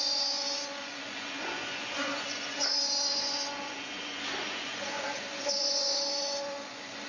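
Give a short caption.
CNC aluminium profile machining centre at work.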